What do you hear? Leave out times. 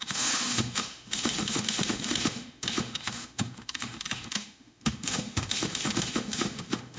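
1930 Royal Model P portable typewriter being typed on: a fast, uneven run of key and typebar strikes against the platen, broken by a few short pauses.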